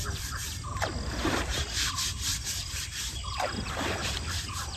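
Outdoor ambience of insects calling in a fast, even pulse, with short bird chirps and rubbing noise against the microphone.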